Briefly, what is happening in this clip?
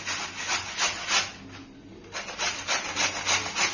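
Raw peeled potato being grated by hand on a stainless-steel grater.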